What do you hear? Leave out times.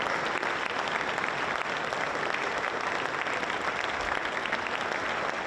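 A large audience applauding, with dense, steady clapping after the band's piece ends.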